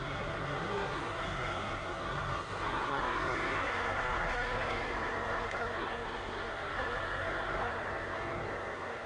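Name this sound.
boat engine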